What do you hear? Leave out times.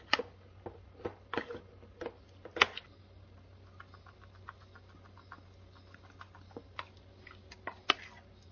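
Sharp clicks and taps of a metal spoon and a spice shaker against a plastic food tub.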